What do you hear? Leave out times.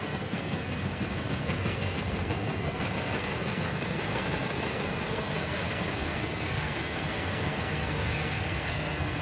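Double-stack intermodal freight cars rolling past at steady speed: a continuous rumble of steel wheels on rail, with faint high ringing tones over it.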